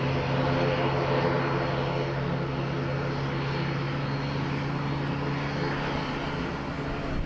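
Airliner engines running at taxi power: a steady low droning hum over a broad engine roar.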